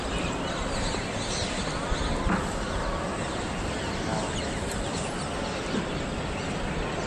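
Birds chirping and calling here and there over a steady outdoor background hiss.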